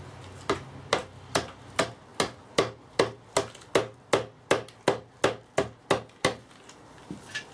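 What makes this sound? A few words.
hammer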